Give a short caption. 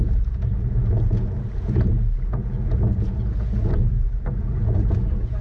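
Coxed rowing eight under way at racing pressure.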